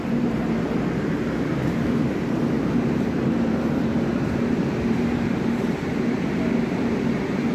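Passenger express train running: a steady rumble and rush, with a low hum that pulses on and off at an even pace.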